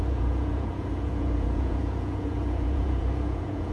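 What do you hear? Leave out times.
Steady room tone: a low, even rumble and hum with a faint constant tone and light hiss.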